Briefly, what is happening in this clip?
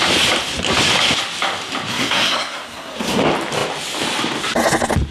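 Large cardboard shipping box being handled and unpacked: cardboard scraping and rustling, with flaps and packing pulled about and several sharp knocks.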